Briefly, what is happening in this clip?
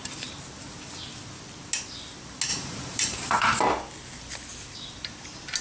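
Small metal parts of a toy cap-gun revolver clicking and clinking as they are handled and fitted together, with a few sharper clicks spread through.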